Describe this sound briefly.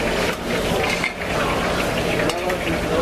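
A flat knife spreading and scraping swordfish fish paste across a metal board, over a steady sizzle of deep-frying oil.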